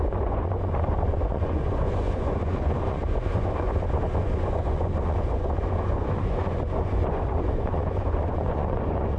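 Wind buffeting the microphone of a moving RKS Newlight 125 Pro motorcycle, a steady low rumble with no break.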